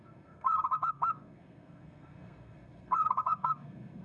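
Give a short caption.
Zebra dove (perkutut) singing.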